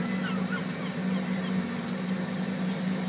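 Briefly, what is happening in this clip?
A motor running steadily, a constant low drone.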